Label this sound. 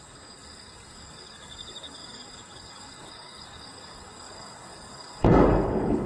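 firework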